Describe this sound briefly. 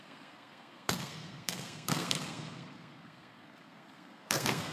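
Volleyballs being served, with sharp slaps of hand on ball and balls thudding on a hardwood gym floor, repeated irregularly throughout. Each hit echoes around the hall.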